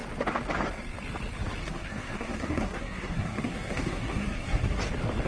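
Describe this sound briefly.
Mountain bike rolling fast down a dirt singletrack: a steady rumble of tyres over dirt and wind on the camera's microphone, with the bike rattling and knocking over bumps.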